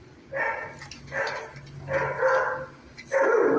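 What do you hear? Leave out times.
Shelter dogs howling and barking in the kennels: three long howls that each start a little higher and settle, with runs of quick barks in between.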